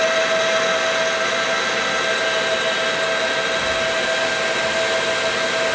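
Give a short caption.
Manual metal lathe running with its chuck spinning, giving a steady whine.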